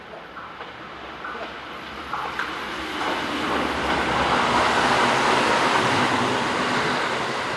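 Electric trains passing on curved track: a Keihan commuter train on the near track goes by close, its wheel-on-rail running noise swelling from about two and a half seconds in and staying loud until near the end. A few faint clicks come before it.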